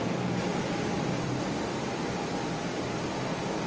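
Water-damage drying air movers (centrifugal carpet-drying blowers) running with a steady, loud whooshing hum.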